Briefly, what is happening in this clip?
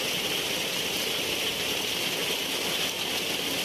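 Heavy rain pouring down steadily onto wet paving and tabletops, a loud, even hiss with no let-up.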